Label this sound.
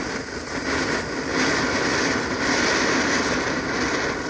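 fountain firework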